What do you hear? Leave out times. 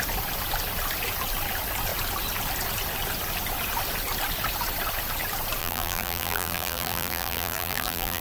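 Running water trickling steadily.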